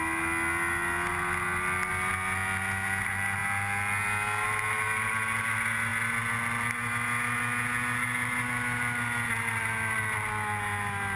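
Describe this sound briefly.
Motorcycle engine heard from onboard the bike at track speed, its revs rising and falling slowly through the corners.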